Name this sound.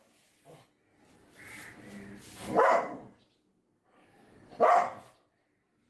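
dog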